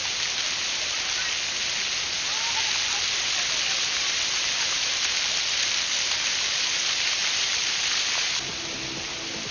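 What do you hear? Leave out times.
Pavement fountain jets spurting up from the paving and splashing down onto wet stone: a steady hiss of water.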